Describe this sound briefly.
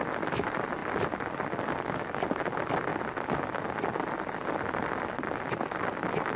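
Steady rain pattering throughout.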